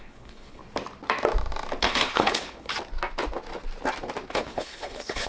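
Clear plastic blister packaging of a toy monster truck being pried off its cardboard card by hand: an irregular run of crackling, crinkling plastic with sharp snaps.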